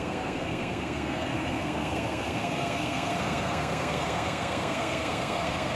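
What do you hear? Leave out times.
Intercity coach engine running steadily as the bus pulls away across the terminal lot.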